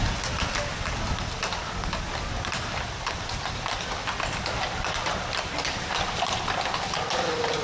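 Horses' hooves clip-clopping: many quick, irregular strikes from the team of a horse-drawn carriage.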